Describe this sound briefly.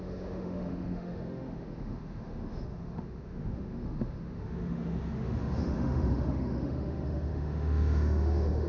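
Road traffic passing and wind noise on the microphone while cycling.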